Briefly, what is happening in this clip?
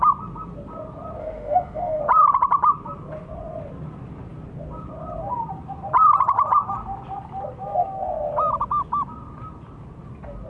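Zebra dove cooing.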